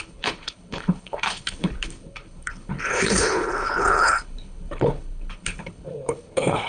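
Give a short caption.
Close-miked wet chewing of raw octopus, a dense run of small wet clicks and smacks.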